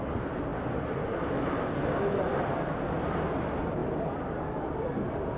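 Steady crowd babble of many indistinct voices in a large hall.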